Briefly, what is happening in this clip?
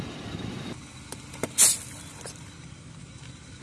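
Car tyre rolling over gravel and crushing a plastic toy figure: gritty crunching and several sharp plastic cracks.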